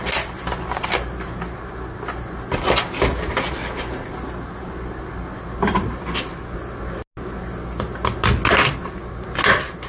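A kitchen knife cuts through the base of an oyster mushroom cluster on a cutting board, with two sharp knocks of the blade on the board near the end. Before that come light rustling and scattered soft knocks as the mushroom cluster is handled on the board.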